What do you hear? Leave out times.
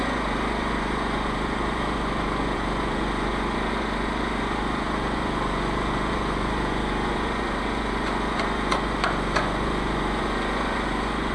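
Chainsaw mill's engine and chain running steadily.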